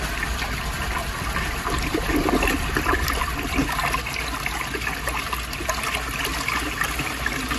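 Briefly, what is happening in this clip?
A 1955 Eljer Duplex toilet flushing.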